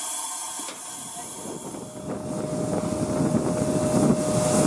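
Steam locomotive 60163 Tornado: a quiet hiss and rattle inside its cab, then, about two seconds in, louder wind buffeting the microphone beside the standing engine, with a thin steady tone over it.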